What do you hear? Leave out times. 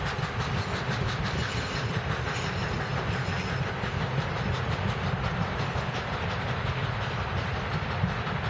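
Steam-hauled passenger train rolling past and on out of sight: a steady low rumble of wheels on rail with fast, even clicking.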